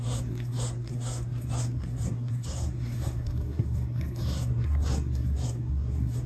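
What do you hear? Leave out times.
Calico cat licking a person's skin right at the microphone.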